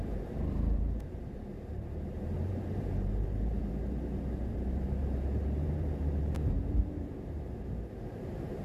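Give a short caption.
Steady low rumble of a car driving along a city street: engine and tyre noise, with a few brief louder bumps.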